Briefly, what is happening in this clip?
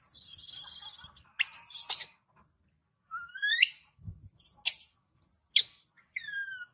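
Baby long-tailed macaque screaming: repeated high-pitched squeals and shrill calls, many sliding sharply in pitch, coming in clusters with short pauses between.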